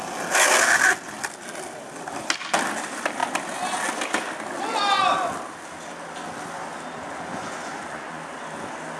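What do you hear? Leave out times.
Skateboard wheels rolling on an asphalt road.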